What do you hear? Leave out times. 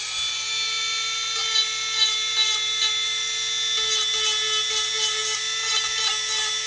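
Handheld rotary tool switched on and spinning up to a steady high whine, its bit grinding and scratching into the wood as it carves.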